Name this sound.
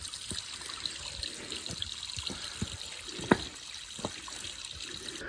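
rain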